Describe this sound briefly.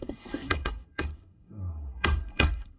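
A cat's food bowl knocked and shoved across the floor in a quick run of thunks and clatters.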